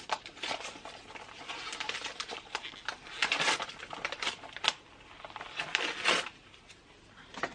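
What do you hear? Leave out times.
A small advent-calendar box and its packaging being opened by hand.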